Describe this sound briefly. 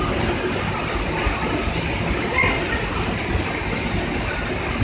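Steady industrial noise of a robotic spray-painting line running, with the robot arms spraying parts on a conveyor.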